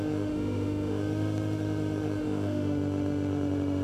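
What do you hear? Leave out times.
Doodlebug mini bike's modified 212cc Predator single-cylinder engine, governor removed and fitted with a header, held at high revs through a stationary burnout.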